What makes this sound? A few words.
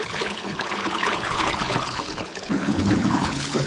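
pouring water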